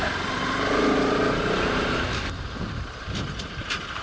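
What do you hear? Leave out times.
Motorcycle engine running on the move, heard with wind and road noise from a bike-mounted camera.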